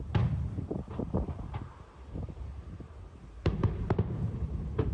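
Aerial firework shells bursting: a bang about half a second in, then a quick run of four sharp cracks about two-thirds of the way through and one more crack near the end, over a low rumble.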